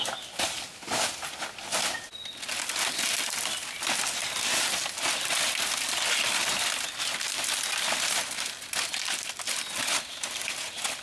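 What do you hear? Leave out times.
Rustling and crinkling of a woven sleeping mat and the dry palm fronds beneath it as the mat is unrolled and smoothed flat by hand.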